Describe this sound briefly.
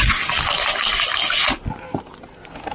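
A Nukeproof Giga mountain bike rolling down a dirt trail: a rush of tyre and wind noise with sharp clattering knocks from the bike over bumps.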